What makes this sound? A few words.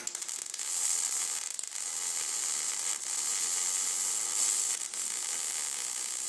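MIG welder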